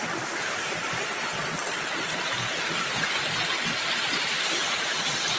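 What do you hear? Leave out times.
River water rushing and splashing over boulders in small rapids, a steady hiss-like flow.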